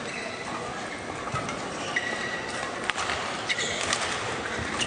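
Badminton rally: a few sharp racket strikes on the shuttlecock and short squeaks of players' shoes on the court mat, over a steady hall murmur.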